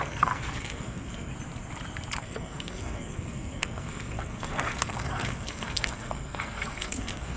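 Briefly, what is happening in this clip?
Footsteps wading through shallow water and mud, with irregular sloshes and small splashes.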